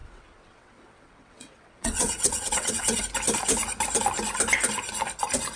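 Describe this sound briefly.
Stainless-steel balloon whisk beating raw eggs in a bowl.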